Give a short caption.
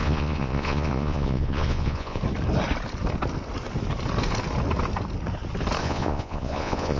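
YT Capra full-suspension mountain bike descending a rough dirt trail at speed: a steady rumble of tyres over dirt and roots with wind buffeting the camera microphone, and frequent rattles and knocks from the bike over bumps.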